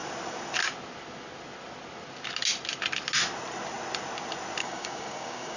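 Gas blowtorch hissing steadily while it heats a copper lug terminal on heavy cable. A sharp click comes about a second in, after which the hiss dips briefly. A quick cluster of sharp clicks and taps follows about halfway through, then a few light ticks.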